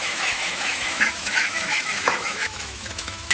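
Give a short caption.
Beaten eggs sizzling as they fry in hot oil in a wok while they are scrambled.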